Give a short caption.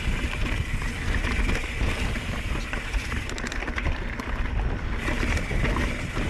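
Mountain bike ridden over rooty, leaf-covered singletrack, heard through an action camera: a steady rumble of wind on the microphone and tyres on the dirt, with rattles and a few sharp knocks as the bike hits roots and rocks.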